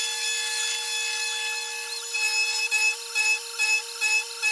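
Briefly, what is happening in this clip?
Taig CNC mini mill's spindle driving a carbide end mill through metal under flood coolant, a steady high-pitched whine.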